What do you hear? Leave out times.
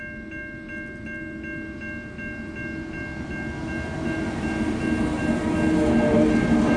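Diesel freight locomotive passing close by at speed.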